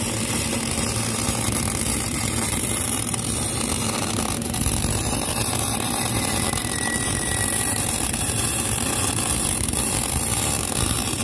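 Electric arc welding on 25 mm plate: the steady, unbroken crackle and sizzle of the arc, with a low steady hum underneath.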